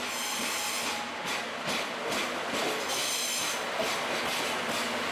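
A Class DE10 diesel-hydraulic locomotive runs into a station platform hauling a train of passenger coaches. Its engine hums steadily, the wheels click over the rail joints, and there are brief high squeals from the running gear twice.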